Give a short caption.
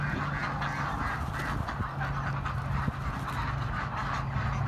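A flock of white domestic ducks quacking continuously, many calls overlapping.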